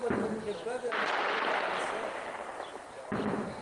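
Weapons fire during fighting: a sharp bang about a third of a second in, a louder bang just after a second in that dies away over about a second, and another sharp bang near the end. Faint voices are in the background.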